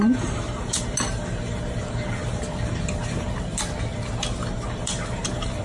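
Eating by hand at a table: a short rising 'mm' hum at the start, then scattered sharp little clicks and taps as shrimp are dipped in a bowl of sauce, eaten, and picked from a plate.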